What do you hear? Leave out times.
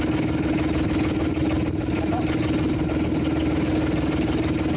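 Outrigger fishing boat's engine running steadily at constant speed, a loud even drone that holds one pitch throughout.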